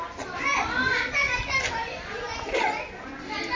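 Children's voices, chattering and giggling, with one brief louder outburst a little before three seconds in.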